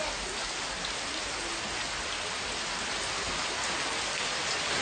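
Steady rain falling, with faint scattered drips.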